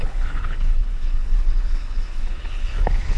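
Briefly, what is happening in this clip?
Wind buffeting a handheld action camera's microphone, a steady low rumble, with a few sharp clicks.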